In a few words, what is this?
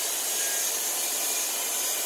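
circular saw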